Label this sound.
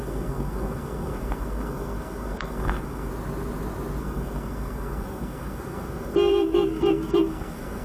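car horn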